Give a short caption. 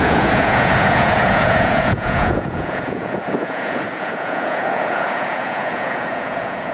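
A ScotRail train running past.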